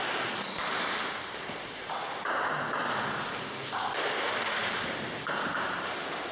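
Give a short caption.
Celluloid-type table tennis ball clicking off the bats and the table, each hit ringing on in the large hall.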